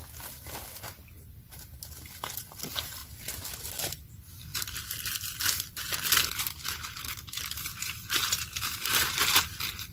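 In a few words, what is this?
pouch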